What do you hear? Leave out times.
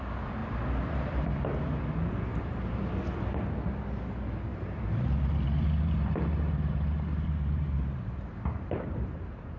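Aerial fireworks shells bursting overhead.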